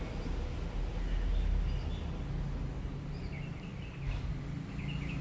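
Cats eating dry kibble from a plate, over a steady low rumble of wind on the microphone, with a few short bird chirps in the second half.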